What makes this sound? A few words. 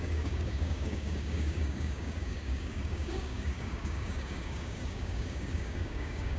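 freight train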